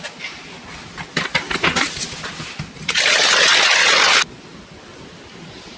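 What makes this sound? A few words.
shaker bottle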